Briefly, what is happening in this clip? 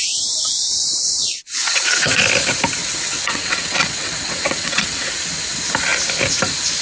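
Bamboo being struck during woodwork.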